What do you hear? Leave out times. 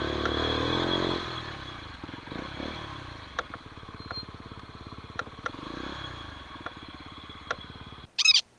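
A 125 cc enduro motorbike engine running while riding a rough trail, revving up and down under load.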